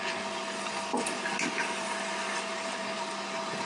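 Metal spoon stirring grated carrots in a steel pot, scraping and knocking against the pot a few times about a second in and again about one and a half seconds in, over a faint steady hum.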